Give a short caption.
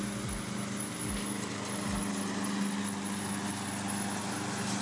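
Small engine of a walk-behind rotary lawn mower running steadily under load while cutting grass.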